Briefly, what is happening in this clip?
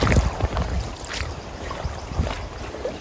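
Wind buffeting the microphone in uneven gusts over the steady rush of a shallow river.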